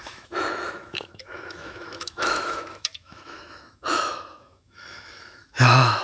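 A man's heavy breathing from exertion in the heat: several loud breaths a second or more apart, then a louder voiced sigh near the end.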